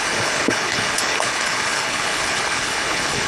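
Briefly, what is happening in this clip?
Water ambience: a steady rain-like hiss that fades in.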